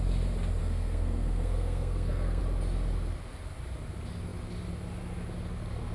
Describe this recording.
Fishing boats, Traveling through, Sony PCM D50 + Soundman OKM II